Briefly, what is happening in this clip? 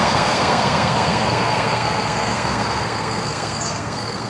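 A car passing on the road.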